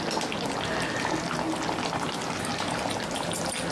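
Chicken curry simmering in a clay pot: a steady bubbling sizzle with small pops.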